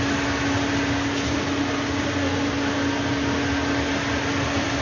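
Steady hum of a running machine: an even drone with one constant tone held throughout.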